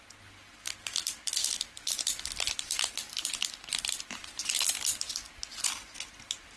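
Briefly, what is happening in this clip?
Crinkly packaging being handled by hand.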